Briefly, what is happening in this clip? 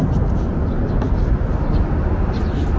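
Steady low outdoor rumble with a few faint clicks.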